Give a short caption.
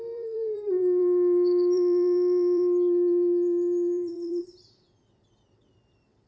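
Gray wolf howling close to the microphone, about 50 to 60 feet off, with its overtones clearly heard.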